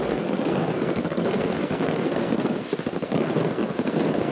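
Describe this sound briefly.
Daytime fireworks barrage fired from several ground positions: a dense, rapid, continuous stream of launches and bangs. Later it breaks into more separate bangs with short gaps.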